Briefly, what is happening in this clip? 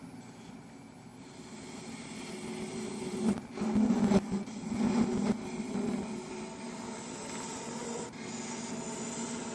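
A hand-held turning tool cutting solid brass spinning on a wood lathe.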